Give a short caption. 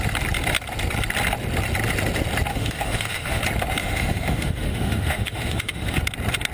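Mountain bike rolling over a loose gravel and rock trail: a steady rumble of the knobby tyres on stones with constant rattling and knocks from the bike and its mounted camera.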